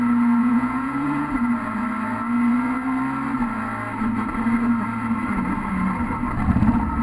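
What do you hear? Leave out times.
Rallycross car's engine heard from inside the cabin. It is held at steady high revs.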